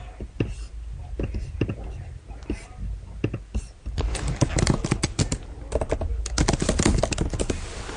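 Typing on a computer keyboard: scattered clicks at first, then a quick run of keystrokes as a short terminal command is typed, with one harder keystroke near the end.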